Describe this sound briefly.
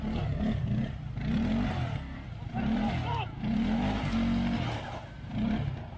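ATV (quad bike) engine revving in repeated short bursts as the throttle is worked on and off, pulling through deep mud.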